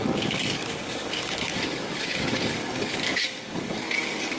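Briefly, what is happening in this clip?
Bicycles on the move along a city street, heard from a rider's handheld camera: a rough, uneven rumble of tyres, road and handling.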